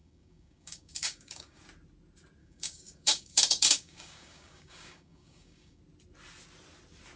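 Hands unpacking a mailed comic-book package: scattered sharp crinkles and snaps of plastic and cardboard, with a quick cluster of them around three and a half seconds in, then fainter rustling near the end.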